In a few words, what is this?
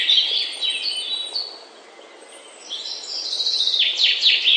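bird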